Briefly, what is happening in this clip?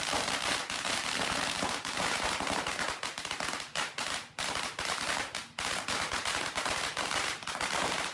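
A long string of firecrackers going off in a rapid, continuous crackle of bangs.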